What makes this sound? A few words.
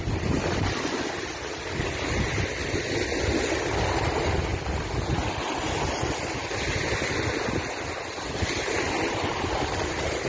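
wind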